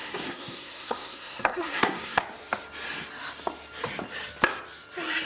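Scattered light knocks, clinks and rubbing as a drinking glass is handled and people move about, about a dozen separate taps at irregular intervals.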